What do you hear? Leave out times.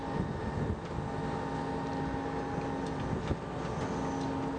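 Engine of a track-construction machine running, with a pulsing mechanical whine and scattered metal clanks.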